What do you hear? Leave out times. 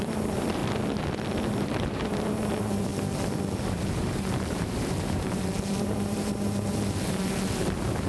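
Multirotor drone's motors and propellers whirring steadily, recorded by the camera on board, with wind rushing over the microphone.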